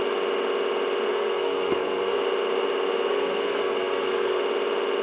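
Steady electrical hum with a hiss under it, with one faint click about two seconds in.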